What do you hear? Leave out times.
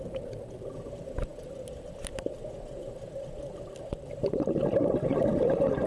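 Scuba diver breathing through a regulator underwater.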